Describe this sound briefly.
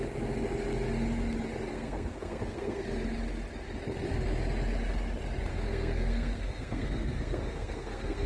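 Scania R truck's diesel engine running steadily while its loader crane is worked, the boom moving under hydraulic power.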